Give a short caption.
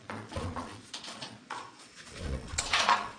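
Knocks and clanks of the pressure canner being handled.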